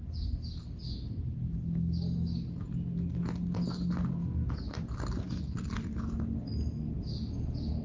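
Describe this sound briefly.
A cat pouncing on and batting a small toy ball under a blanket on carpet: soft scuffles with scattered light clicks and knocks. Short high chirps come in quick runs of two to four, several times.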